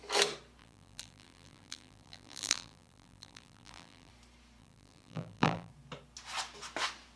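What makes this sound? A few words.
push drill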